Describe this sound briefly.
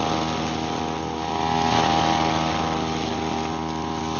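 Backpack brush cutter's small petrol engine running at high revs while cutting grass.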